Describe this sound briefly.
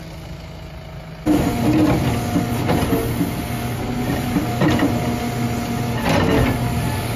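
Backhoe loader's diesel engine running, its pitch stepping up and down.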